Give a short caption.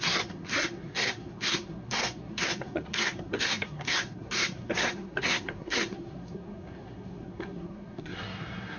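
Hand-twisted salt grinder grinding coarse salt.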